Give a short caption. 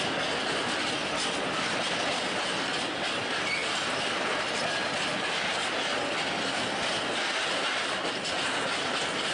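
A freight train of rail tank wagons rolling past close by: a steady rumble of steel wheels on rail, with repeated clicks as the wheels run over the rail joints.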